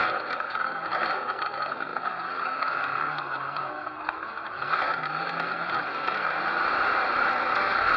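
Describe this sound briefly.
Race car's engine heard from inside the car, its pitch rising and falling as it accelerates and lifts around the track, with the car rattling.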